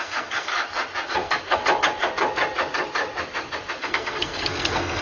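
Ford 1520 tractor's three-cylinder diesel engine cranking over on the starter in an even rhythm of about six compression pulses a second, trying to start with its injector lines just bled of air.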